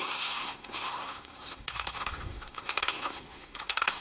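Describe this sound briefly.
Vintage 1950s Yoshiya tin wind-up Space Dog robot.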